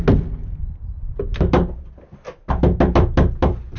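Hands pounding on a glazed shop door: a few loose bangs, a short lull, then a fast flurry of about eight knocks in the second half.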